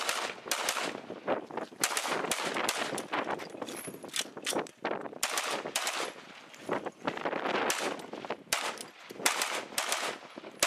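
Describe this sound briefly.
Rapid gunfire in fast strings of shots with short pauses between, from a 3-gun competitor's guns; the later strings come from an AR-style rifle. Each shot rings out briefly.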